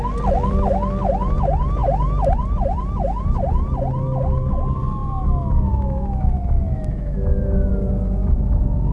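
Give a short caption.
Emergency vehicle sirens.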